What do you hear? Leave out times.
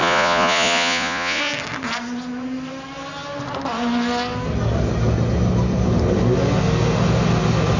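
Turbocharged four-cylinder World Rally Car engines running and revving as the cars drive through.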